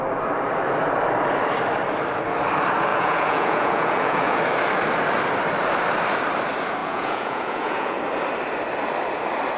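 Embraer regional jet's twin turbofan engines at takeoff power: a steady, loud jet roar as the airliner climbs out. The roar peaks a few seconds in, then the high end slowly dulls as the jet draws away.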